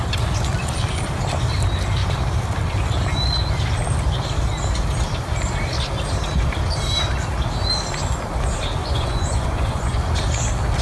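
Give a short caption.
Horse trotting slowly on soft arena dirt, its hoofbeats faint.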